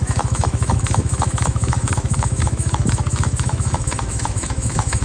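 Hooves of several horses clip-clopping steadily on the move, a dense, uneven run of strikes over a steady low rumble.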